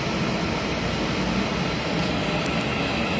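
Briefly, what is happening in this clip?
Subway train running through the station: a steady rumble that builds slightly.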